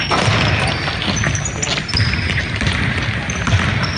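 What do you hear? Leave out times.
Basketball game on a hardwood gym floor: the ball bouncing, with sneakers squeaking and players' footfalls on the court, in a large echoing hall.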